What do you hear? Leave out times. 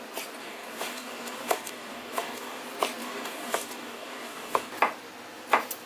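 Kitchen knife chopping cooked octopus tentacles on a white plastic cutting board.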